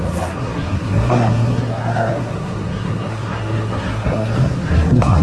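Indistinct voices of people talking over the steady low hum of an engine running, with a louder low rumble near the end.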